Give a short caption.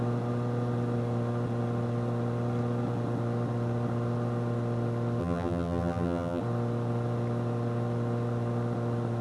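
Steady drone of a Wag-Aero light aircraft's engine and propeller, heard from inside the cockpit in flight on a landing approach.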